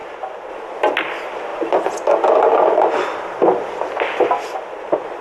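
A shot on a pool table: sharp clicks of the cue tip on the cue ball and of ball striking ball about a second in, then a dense clatter of balls knocking in the middle, and a few more single ball clicks.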